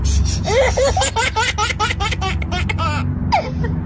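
Baby laughing in a quick run of high-pitched giggles, several a second, for about three seconds, then one falling squeal near the end, over a steady low hum.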